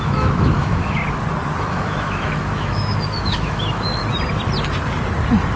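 Birds chirping now and then, short high calls, over a steady outdoor background hiss.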